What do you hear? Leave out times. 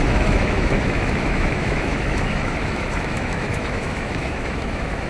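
Low rumble of a large aerial fireworks barrage dying away after the last bursts, fading slowly into a steady noise haze with a few faint crackles.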